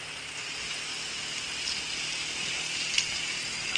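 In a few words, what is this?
motorboat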